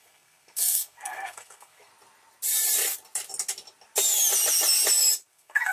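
Cordless screwdriver driving screws up into the underside of a vanity unit, in short bursts of about half a second and a second and a quarter with a high squeal. Near the end there is a wavering, voice-like whine.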